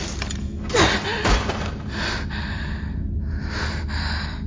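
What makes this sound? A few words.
breathing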